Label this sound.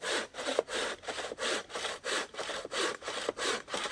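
bow saw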